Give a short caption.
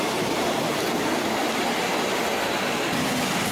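Passenger train coaches rolling past close by, a steady rumble and rush of wheels on rails.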